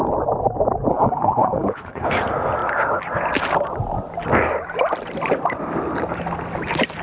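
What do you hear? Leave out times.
Lake water splashing and gurgling around a swimmer getting off a paddleboard to snorkel, with many short sharp splashes.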